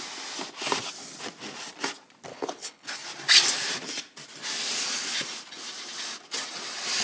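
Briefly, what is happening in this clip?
Styrofoam packing rubbing and scraping against a cardboard box as it is handled.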